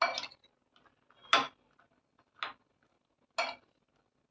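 Metal spoon clinking and scraping against a glass bowl as a dry mix of roasted makhana is tossed: four short strokes about a second apart.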